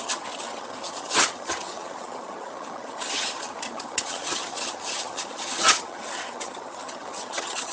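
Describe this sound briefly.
Thin cardboard packaging torn and peeled by hand in short, irregular rips and crinkles.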